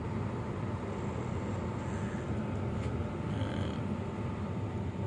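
Medium bus driving along, a steady rumble of engine and road noise heard from inside the cab.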